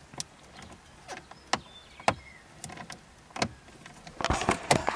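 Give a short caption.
Scattered clicks of a small 9/32 socket on a hand driver working at dash trim screws, a socket that struggles to grip.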